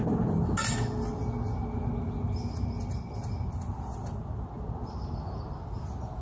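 A knock dying away at the start and a sharp metallic clank about half a second in, from a steel cant hook working a maple log against the sawmill's steel bed. After that, faint bird chirps over a low steady background.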